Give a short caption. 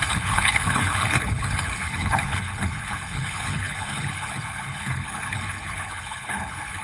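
Wind buffeting the microphone of a camera mounted on a Hobie 16 catamaran, with water rushing and splashing along the hull as it sails at speed.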